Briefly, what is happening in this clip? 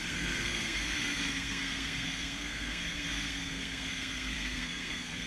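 Polaris Fusion snowmobile's two-stroke engine running under throttle on the move.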